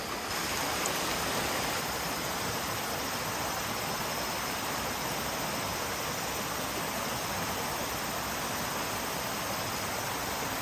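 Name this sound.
stream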